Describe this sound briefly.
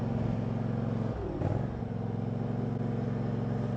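Kawasaki V-twin engine of a Husqvarna zero-turn mower running steadily.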